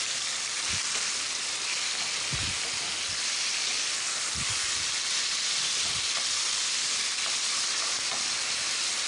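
Chicken pieces sizzling in oil in a non-stick frying pan, a steady frying hiss. A wooden spoon stirring them knocks softly against the pan four times.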